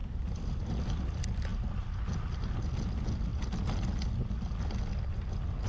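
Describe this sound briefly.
Wind rumbling steadily on a GoPro's microphone while cycling. Scattered knocks and rattles come from the bicycle rolling over a sandy dirt road.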